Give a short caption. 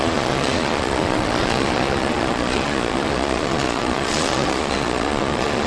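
Steady mechanical rumble and hiss of car assembly-line machinery.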